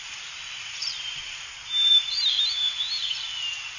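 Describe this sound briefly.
Small songbirds chirping and whistling in short phrases over a steady outdoor hiss.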